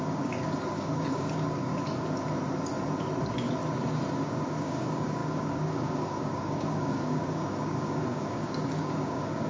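Hydrochloric acid being poured into the top of a glass burette: a faint trickle with a few small drips and ticks, over a steady low hum.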